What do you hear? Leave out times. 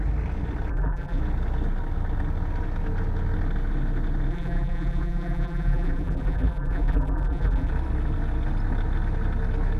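Compact tractor's engine running under throttle while its front loader carries a log.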